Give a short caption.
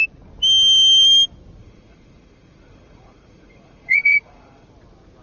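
Sheepdog handler's whistle commands to the working dog.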